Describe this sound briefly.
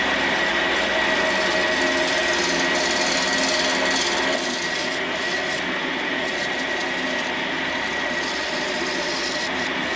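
A few light clicks.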